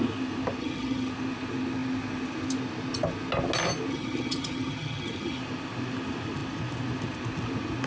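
Handling noise from small bolts and 3D-printed plastic gun parts on a wooden table: a few light clicks, then a sharp clatter about three and a half seconds in, over a low steady hum.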